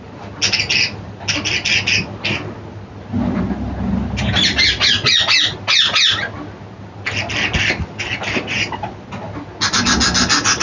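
Budgies squawking and chattering in short bouts, loudest about midway, then a run of fast repeated calls near the end.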